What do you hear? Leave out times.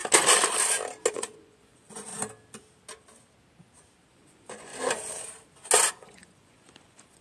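Thin metal plate holders and the metal back of a 1908 Conley magazine box camera clattering and scraping as they are handled, in several short bursts of metallic rattling with sharp clicks between them.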